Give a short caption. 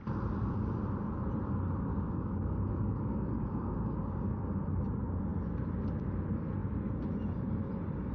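Steady running noise of a car, a low engine hum under the hiss of tyres on the road.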